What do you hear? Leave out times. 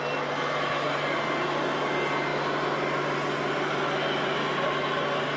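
Steady, even engine-like running of radio-controlled model trucks, with a constant low hum under it and a couple of faint short beeps.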